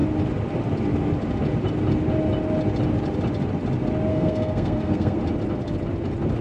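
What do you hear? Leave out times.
Cat D5K LGP bulldozer's diesel engine running under load with its steel tracks clanking as it pushes dirt, heard from inside the cab. A whining tone wavers in pitch.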